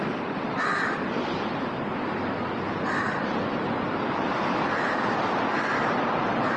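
A crow cawing about five times, short harsh calls spaced a second or two apart, over a steady background of city noise.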